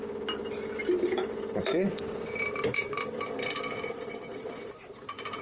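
Glassware clinking twice, sharp and brief, over a steady low hum.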